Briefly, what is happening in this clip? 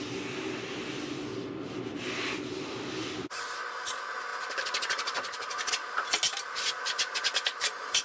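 Hands rubbing and pressing a fabric-faced Kerdi-Band waterproofing membrane down onto a thinset-bedded corner, over a steady hum.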